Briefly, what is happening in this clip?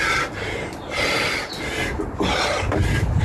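A man breathing hard in loud gasps and pants, worn out from long sets of burpees and jump squats. A few sharp thuds of feet and hands landing on paving slabs are mixed in.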